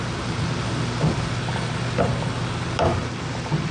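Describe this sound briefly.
Mushrooms, broccoli, spinach and chopped bacon sizzling in a wok-style pan, stirred with a wooden spoon.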